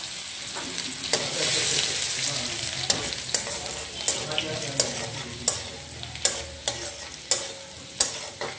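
Chopped garlic sizzling in hot oil in a kadai, loudest at the start and easing off. From about three seconds in, a spatula stirs it, clicking and scraping against the pan several times a second.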